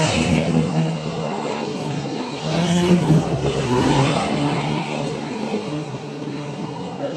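Speedway motorcycles' 500 cc single-cylinder methanol engines racing round the track at full throttle. One bike passes close right at the start, the engines swell again about two and a half seconds in, then run on a little more distantly.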